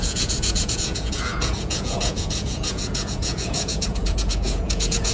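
Red felt-tip marker colouring on paper in rapid short back-and-forth strokes, faint.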